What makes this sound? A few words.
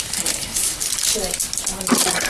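bandage wrapper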